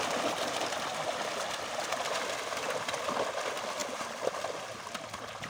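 Many fish thrashing at the surface inside a seine net drawn tight in shallow pond water: a steady churning splash full of small sharp splashes.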